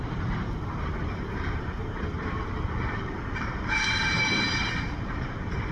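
Diesel switcher locomotives of the Juniata Valley Railroad rumbling steadily as they pull a train toward the crossing. About three and a half seconds in, a brief, louder burst of high ringing tones lasts about a second.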